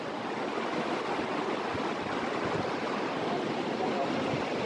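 Steady rushing of Vasudhara Falls, a tall mountain waterfall dropping down a rock cliff, much of its water coming down as spray.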